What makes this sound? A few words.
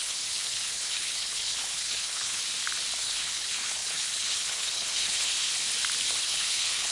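fountain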